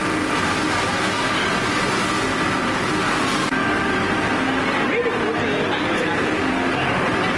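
Busy restaurant din: many indistinct voices talking at once over a steady hum. The high hiss drops away suddenly about halfway through.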